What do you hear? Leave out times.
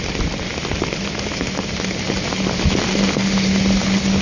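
Steady rain falling.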